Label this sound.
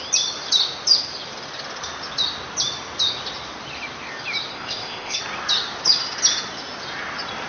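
songbird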